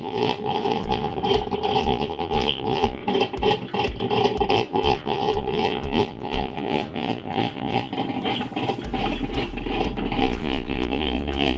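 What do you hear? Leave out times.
Ramtons drip coffee maker brewing: a steady tone with many irregular crackles and gurgles as the water heats and runs through the machine.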